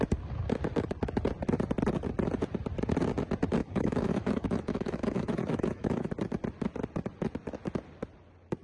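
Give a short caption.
Aerial fireworks display.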